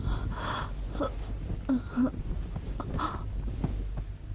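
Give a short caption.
A woman moaning and gasping in delirium.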